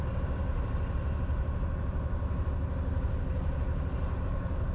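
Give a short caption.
Semi truck driving at a steady speed: the constant drone of its engine and road noise, with a steady hum running through it.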